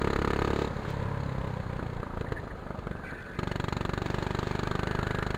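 Go-kart engine running at speed, heard from a camera mounted on the kart. About a second in it drops away, as when the driver lifts off the throttle, then picks up again abruptly a little past halfway and runs steady.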